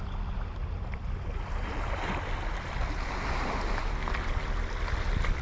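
Road noise inside a moving taxi: a steady low rumble of the engine and tyres with an even hiss over it.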